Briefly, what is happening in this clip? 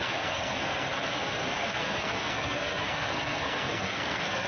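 A waterfall: a curtain of water pouring over a rock ledge and splashing into a foaming pool, a steady, even rushing with no change in level.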